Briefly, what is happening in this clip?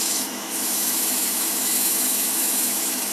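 Hand-held sandpaper rubbing a small maple turning on a wood lathe that runs at full speed, not slowed for sanding.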